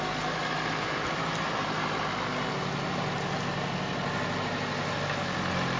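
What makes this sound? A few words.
SUV engine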